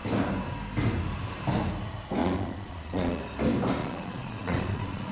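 Footsteps scuffing and crunching on a grit- and rubble-covered bare concrete floor, about one step every 0.7 seconds, over a steady hiss.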